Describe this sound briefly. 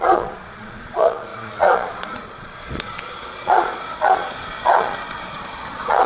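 A dog barking repeatedly, about ten short barks, mostly in pairs.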